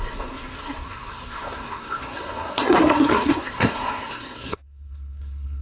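Toilet flushing: water rushing and swirling down the bowl, with a louder gurgling surge about three seconds in, cut off suddenly near the end, leaving only a low steady hum. The flush drains into a sewer line with a back pitch, which limits how well it goes down.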